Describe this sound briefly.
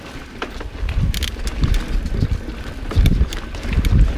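Mountain bike riding fast down dirt singletrack, heard from a camera on the bike: wind buffeting the microphone, with frequent clacks and rattles from the bike over bumps.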